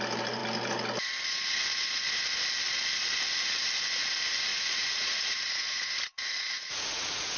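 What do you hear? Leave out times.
Bench drill press running, spinning a wooden cylinder.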